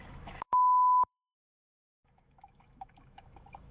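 A loud, steady, high beep lasting about half a second, with a click as it starts and stops: an edited-in censor bleep. It cuts to dead silence for about a second, then faint clicks and rustles come back.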